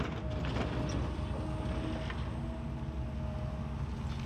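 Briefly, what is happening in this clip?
Kobelco SK260-10 crawler excavator working: its diesel engine and hydraulics run with a steady whine, under a clatter and rumble of rock and metal.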